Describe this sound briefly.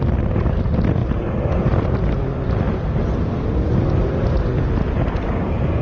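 Side-by-side off-road vehicle's engine running hard while driving over sand dunes, its pitch rising and falling with the throttle, under heavy wind noise on the microphone.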